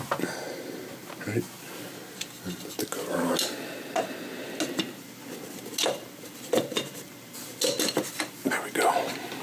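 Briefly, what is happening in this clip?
Glass storage jars being handled, with sharp clinks and knocks of glass and lids.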